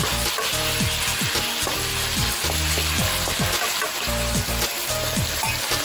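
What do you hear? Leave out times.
Beef, broccoli and red bell pepper sizzling as they are stir-fried in a nonstick wok, with the wooden spatula scraping and knocking against the pan in irregular clicks and thuds.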